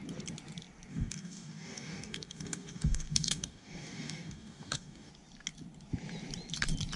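Irregular clicks and soft handling noises as a largemouth bass is unhooked by hand, the plastic squarebill crankbait and its treble hooks clicking as they are worked free, with a dull knock about three seconds in.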